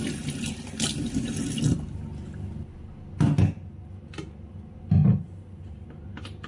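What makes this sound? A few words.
water tap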